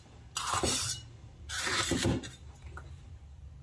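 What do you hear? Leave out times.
Chef's knife chopping green bell pepper strips on a wooden cutting board.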